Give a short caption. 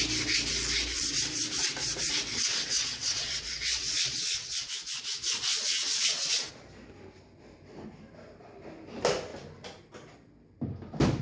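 Hand sanding with an abrasive pad on an engraved metal wheel hub, fast back-and-forth rubbing strokes that wear black paint off the raised carving.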